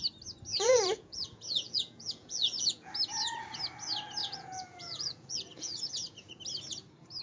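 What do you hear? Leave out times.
A brood of young chicks peeping, rapid and steady, with a hen clucking now and then.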